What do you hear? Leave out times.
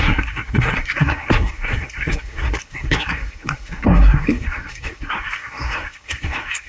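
Hoofbeats of a ridden horse on soft indoor arena footing as it goes over cavaletti poles, an uneven run of dull thuds and knocks.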